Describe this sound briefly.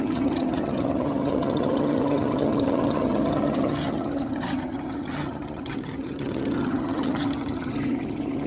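Classic rally car engines running in a pre-grid paddock: a steady idle.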